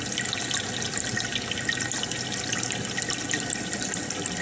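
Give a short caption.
Aquarium water bubbling and trickling steadily: a stream of air bubbles rising and the filter's water running, with many small pops and drips.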